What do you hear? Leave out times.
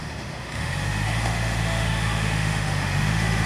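Yanmar EF514T tractor's diesel engine running as the tractor works through cut brush.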